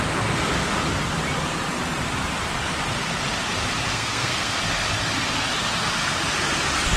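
Water splashing steadily from a fountain: an even, unbroken hiss of falling water.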